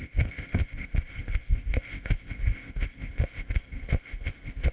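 A runner's footsteps on a dirt trail, heard through a body-worn camera: steady thuds close to three a second, each stride jolting the camera.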